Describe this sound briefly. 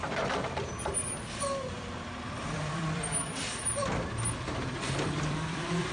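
McNeilus front-loader garbage truck at work: the diesel engine revs and falls as it drives the hydraulic arms, with metal bangs and hisses from dumpsters and air brakes.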